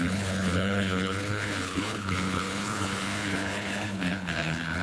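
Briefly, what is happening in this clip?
Dirt bike engine revving hard as it climbs a muddy slope.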